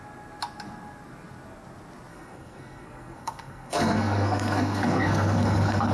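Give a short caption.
Mendes 90 Bowlingo pinsetter machine: a few faint clicks.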